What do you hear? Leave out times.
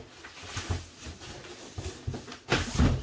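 Cardboard packaging being handled: rustling and scraping of cardboard with several knocks.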